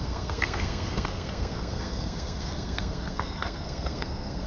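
Wind buffeting the microphone in a steady low rumble, with a few scattered light clicks and knocks.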